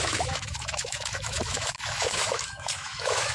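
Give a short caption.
Legs wading through the shallow muddy water of a flooded rice paddy.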